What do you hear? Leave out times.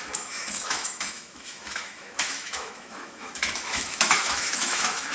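Two dogs wrestling in play on a hardwood floor, their claws clicking and scrabbling in quick, irregular taps.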